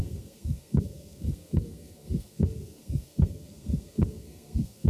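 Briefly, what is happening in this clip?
Recorded heart sounds from a stethoscope, with a regular beat of about 75 a minute and a murmur between the heart sounds.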